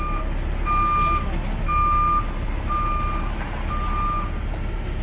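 Reversing alarm of a knuckle-boom crane truck: steady beeps about once a second, five in all, stopping about four and a half seconds in, over a low steady rumble.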